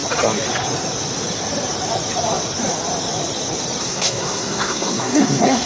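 Steady, high insect chorus of the forest undergrowth, with faint scattered chirps and two short sharp clicks in the second half.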